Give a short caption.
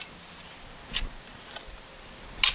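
Narrow spade cutting into soil while digging a planting hole.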